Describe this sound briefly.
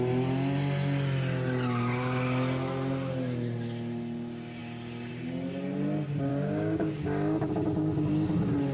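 BMW E30 estate doing a burnout in circles: the engine revs up and down again and again over the screech of the spinning rear tyre.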